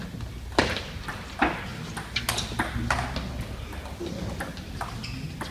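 Table tennis ball struck back and forth in a rally: a string of sharp clicks as the ball hits the bats and bounces on the table, starting about half a second in and running at roughly one to two hits a second.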